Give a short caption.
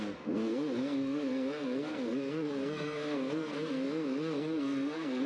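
Enduro dirt bike engine revving hard under load as the bike is ridden up a steep forest hill.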